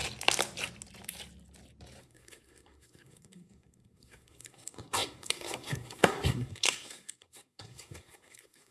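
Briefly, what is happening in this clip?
Slime being squished and worked by hand.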